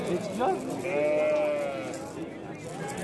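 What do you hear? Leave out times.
A sheep bleating.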